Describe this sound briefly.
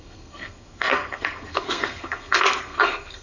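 A husky working a wooden treat puzzle with its nose: irregular clacks and knocks of wooden pegs and sliding pieces being pushed and lifted, coming in clusters with short pauses between.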